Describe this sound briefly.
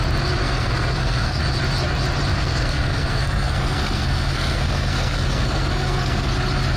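Large marina boat-launching forklift's engine running steadily under load as it lowers a boat.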